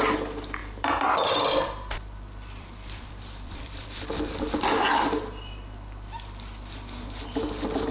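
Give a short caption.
Knife slicing through a smoked turkey breast on a wooden cutting board: repeated sawing strokes, the blade rubbing through the crust and meat and touching the board.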